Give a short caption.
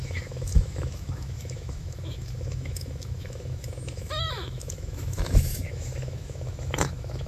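Newborn Maine Coon kittens mewing: several short, thin cries that rise and fall in pitch, scattered through, over a steady low purr.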